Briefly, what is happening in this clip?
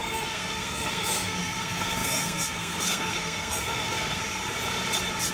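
Two Sydney double-deck electric trains going by one after another, each swelling up and fading: a steady motor whine over the rumble of wheels on rail, with a run of sharp clicks as the first passes.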